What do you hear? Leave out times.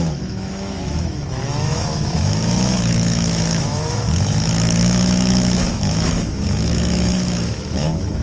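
Compact demolition-derby car's engine revving hard and easing off again and again.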